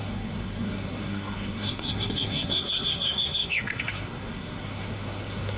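A songbird sings once, about one and a half seconds in: a quick run of about a dozen repeated high chirps ending in a few falling notes. A steady low hum runs underneath.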